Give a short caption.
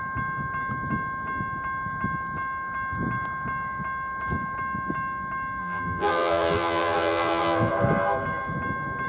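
Approaching freight train rumbling, led by BC Rail GE 'barn' locomotives.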